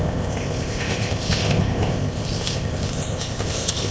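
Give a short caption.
Vehicle engine idling steadily with a low hum.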